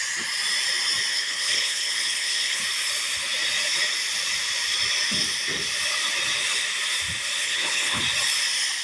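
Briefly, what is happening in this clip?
Steam tank locomotive No. 16440 blowing off steam from its safety valves, a steady hiss that runs unbroken; the boiler is at full working pressure.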